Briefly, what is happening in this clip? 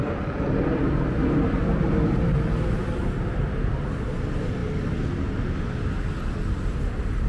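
Steady road traffic on a busy city avenue heard from the sidewalk, a continuous low rumble of passing cars and motorcycles.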